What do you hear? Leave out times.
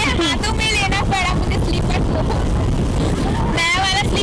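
Strong wind buffeting the microphone at the seashore: a loud, continuous low rumble, with a woman's voice heard talking over it.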